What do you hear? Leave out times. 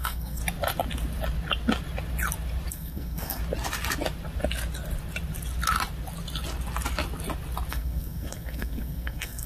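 A person chewing dry, uncooked instant ramen noodles close to the microphone: irregular clusters of crisp crunches, with quieter gaps between them.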